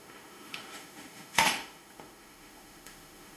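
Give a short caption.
Light clicks and taps from handling the camo polycarbonate shoulder stock of an SMK Victory CP2 CO2 air pistol as it is fitted on.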